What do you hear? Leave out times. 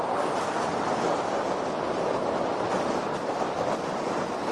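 Steady wash of surf and wind on an open reef shore.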